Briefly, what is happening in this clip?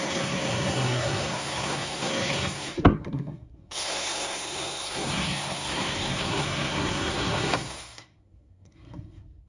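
Saker 20V cordless mini chainsaw running and cutting through thin softwood strips to make lumber stickers.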